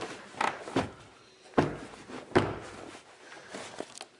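Several knocks and thuds with some rustling as the floor carpet and trim behind a car's front seats are put back in place. The two loudest thuds come about two and two and a half seconds in.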